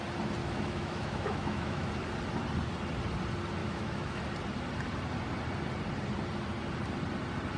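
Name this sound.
background rumble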